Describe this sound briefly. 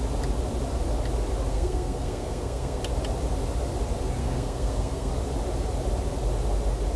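Steady low rumble of a 2015 Nissan Altima heard from inside its cabin.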